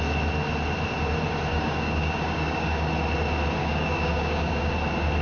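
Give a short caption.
Freight train of covered hopper cars rolling past behind two Union Pacific diesel locomotives.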